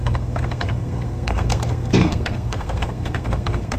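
Typing on a computer keyboard, a fast run of key clicks at about four a second, with one heavier key stroke about halfway through.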